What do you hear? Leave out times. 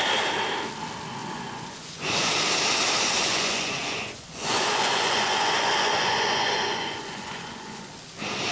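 A woman's slow, deep breathing, heard as soft rushes of air in and out.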